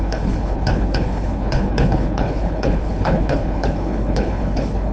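Marker pen writing on a whiteboard: a run of short, faint scratches and taps as letters are drawn, over a steady low hum.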